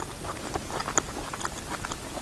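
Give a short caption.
Close-mic chewing of soft burrito meat, with many small wet mouth clicks. Light clicks and scrapes come from a knife and fork cutting into a burrito in a styrofoam box.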